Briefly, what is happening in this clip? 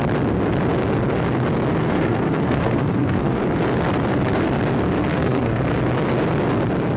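Bombs exploding on a target in a continuous, dense rumble, with a few sharper bursts standing out now and then.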